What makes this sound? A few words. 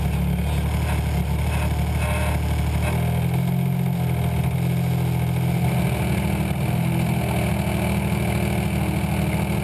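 model airplane engine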